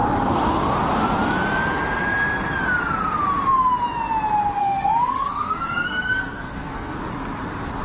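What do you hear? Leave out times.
An emergency-vehicle siren wailing.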